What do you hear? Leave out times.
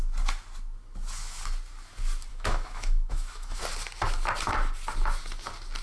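Sheets of paper rustling and being shuffled in irregular bursts as pages are sorted through.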